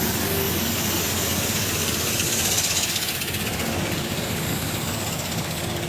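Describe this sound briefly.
Steady running of heavy farm diesel engines: a Bakhsish 930 combine harvester working through standing wheat, with a tractor close by.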